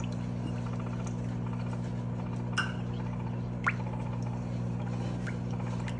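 Silicone spatula stirring thick coconut cream with tapioca starch in a metal saucepan, with soft liquid sloshing and two light clicks against the pan about three and four seconds in, over a steady low electrical hum.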